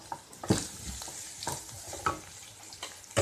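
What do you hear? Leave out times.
Sliced onions sizzling in oil in a stone-coated wok while a wooden spatula stirs them.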